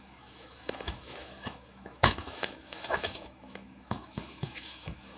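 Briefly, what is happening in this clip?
Plastic DVD case being handled and opened by hand: a string of clicks, taps and scraping rustles.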